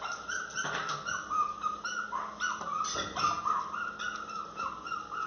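Miniature pinscher puppy crying in a rapid run of short, high-pitched whines, about three a second, wanting to be let into the house.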